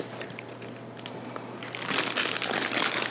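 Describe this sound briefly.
Parchment paper crinkling and rustling as it is handled and lifted out of a metal loaf pan.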